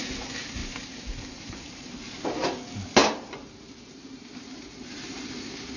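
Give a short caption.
Turkish lamb burgers sizzling on the hot grates of a gas barbecue grill, a steady hiss.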